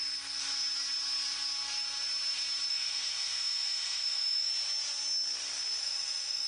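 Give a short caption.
Align T-Rex 600 ESP electric RC helicopter: a steady high-pitched motor whine over rotor noise while it hovers, sets down and lifts off.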